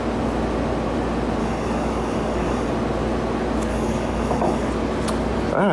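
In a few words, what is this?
knife handling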